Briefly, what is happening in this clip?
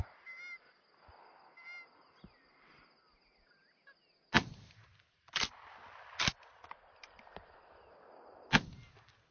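A flock of magpie geese honking as they fly in. A few faint distant shotgun shots come first.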